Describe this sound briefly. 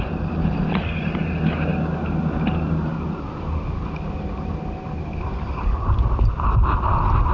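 Wind buffeting the microphone while a spinning reel is cranked to retrieve a lure.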